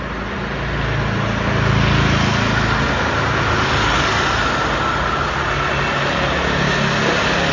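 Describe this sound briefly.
Motor vehicle traffic on a street: a steady low engine hum.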